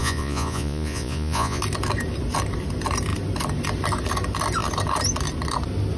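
Metal spatula stirring a wet sand-and-salt mixture in a small glass beaker, clinking and scraping against the glass in quick, irregular strokes. The stirring stops about a second before the end.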